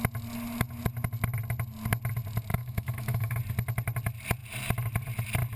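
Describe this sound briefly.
Engine of an open off-road buggy running under way on a sand track.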